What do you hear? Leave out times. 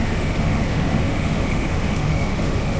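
Steady low drone of diesel engines: a Hitachi Zaxis 210 LC tracked excavator working its boom and bucket, together with the running engine of the Valtra N143 HiTech tractor.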